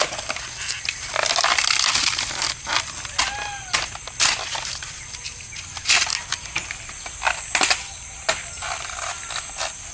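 Cleaver cutting into a banana plant's trunk and peeling off its outer leaf sheaths: irregular sharp chops and knocks, with tearing and ripping of the fibrous layers in between.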